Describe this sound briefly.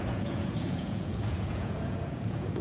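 Ball hockey play: scattered sharp clacks of sticks striking the plastic ball and each other.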